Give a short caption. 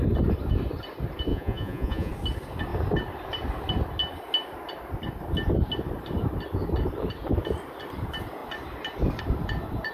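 Many people clapping from windows and balconies across a housing estate, heard from high up.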